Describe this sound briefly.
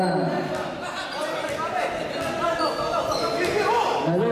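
Basketball bouncing on a hard concrete court during live play in a large, reverberant gym, with repeated knocks of the ball and players and spectators shouting over it.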